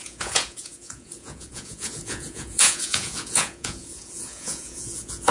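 Hands handling and pressing freshly glued cardstock: soft rubbing of paper with scattered light clicks and taps, the sharpest about two and a half seconds in.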